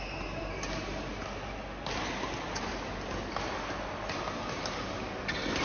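Badminton hall sounds: a few sharp racket-on-shuttlecock hits ring out at irregular intervals over the hall's steady background, with a brief high squeak near the start.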